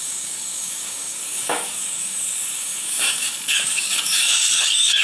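Surgical suction tip hissing in the patient's mouth as it draws off blood and saliva from the opened flap. It gets louder and more irregular from about three seconds in, with a wavering whistle, and there is a single light click of an instrument before that.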